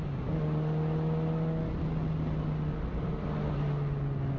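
Sport bike engine running at steady cruising revs under way. Its pitch dips briefly about a quarter second in and recovers, over a steady rush of wind noise.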